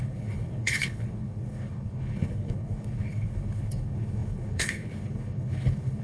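Two short, sharp clicks about four seconds apart as steamed cakes in paper cups are set down on a wire cooling rack, over a steady low hum.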